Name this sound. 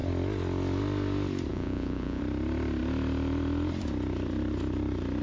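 motorcycle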